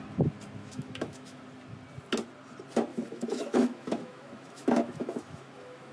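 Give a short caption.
Knocks and bumps of pine boards being handled, as a hinged wooden lid is moved against its box.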